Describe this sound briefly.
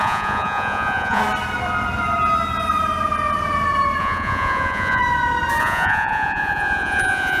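FDNY fire truck siren, a mechanical Q-type, sounding as the truck passes.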